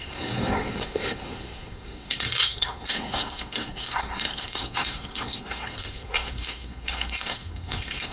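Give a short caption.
Hand work on a Suzuki GSX-S1000 front brake caliper: cloth rubbing and wiping over the metal, with many scattered taps and small metallic clinks that ring briefly.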